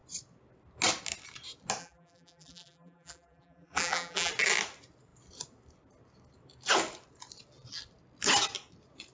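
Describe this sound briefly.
Protective plastic film being peeled off a graphics card in a string of short, irregular pulls with brief pauses between them.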